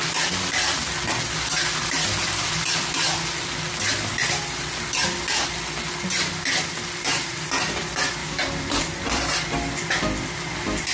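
Metal spatula scraping and tapping against a metal wok about twice a second, stirring diced tomatoes, onion and garlic that sizzle in hot oil.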